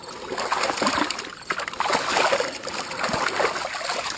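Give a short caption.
Shallow water splashing and trickling as a wire-mesh fish basket holding caught trout is handled at the water's edge, with small irregular clicks and knocks of the basket against the rocks.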